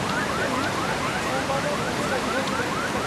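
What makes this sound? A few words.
chirping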